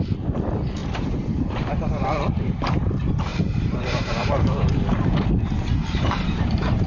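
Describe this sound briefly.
Wind buffeting the phone's microphone in a steady low rumble, with people's voices talking in the background and scattered light clicks.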